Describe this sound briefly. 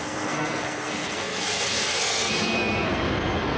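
Steady noise of jet aircraft engines running.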